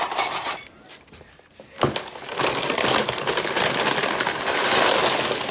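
Paper takeout bag crinkling and rustling as a hand rummages inside it, after a sharp knock about two seconds in.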